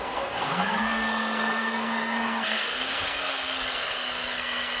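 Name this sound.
electric drill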